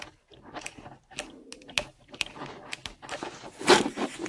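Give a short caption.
Thin clear plastic nano tape crinkling and crackling under the fingers as it is pinched around a plastic syringe.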